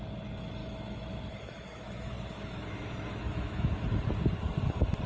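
Refrigerator compressor and condenser fan running in the machinery compartment of a 1990 GE Hotpoint top-freezer refrigerator: a steady hum with a faint steady tone. About three and a half seconds in it turns louder and rougher, with uneven low rumbling and a few sharp knocks, as the fan's air reaches the microphone.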